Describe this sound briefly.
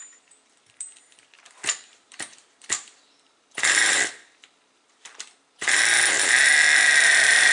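Start attempt on a Tamiya TGX nitro RC car's small glow engine. A few clicks and knocks of handling come first.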